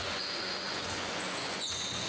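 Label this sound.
basketball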